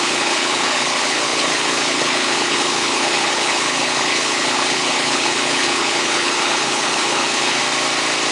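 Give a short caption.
TIG welding arc from an Everlast PowerARC 160STH inverter welder running on power from a Predator 8750 inverter generator: a steady hiss over a steady hum.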